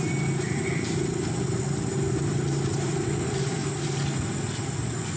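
Steady low motor-like hum with a thin, high, steady whine over it, and faint scuffs and rustles of young macaques tumbling in dry leaves.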